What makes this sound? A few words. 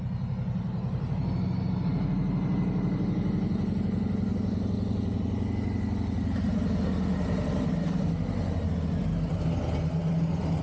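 motorcycle exhaust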